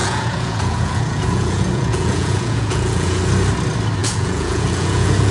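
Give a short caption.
Gas engine of a 1987–89 EZ-GO golf cart running as the cart drives, with a steady low drone that swells and eases.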